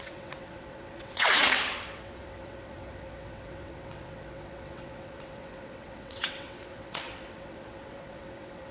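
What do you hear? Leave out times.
Green painter's masking tape being pulled off the roll and torn, in short rips.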